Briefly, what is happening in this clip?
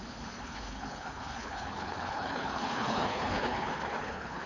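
A car passing on the road.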